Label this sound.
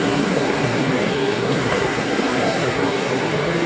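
train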